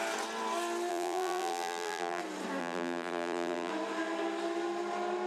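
BMW M1 Procar's M88/1 straight-six racing engine at full throttle as the car passes and pulls away. The pitch climbs, dips for an upshift about two seconds in, then climbs again.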